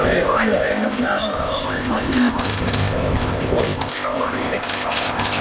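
Photographers' voices calling out over a steady low rumble. One voice holds a long drawn-out call in the first half. The rumble drops away briefly a little past the middle.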